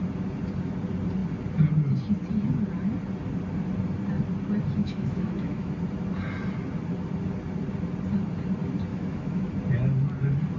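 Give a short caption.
A steady low rumble with a constant hum.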